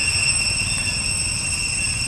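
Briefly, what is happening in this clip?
Steady, high-pitched drone of insects under a low rumble, with a few faint clicks.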